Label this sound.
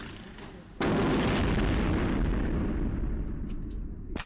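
air rifle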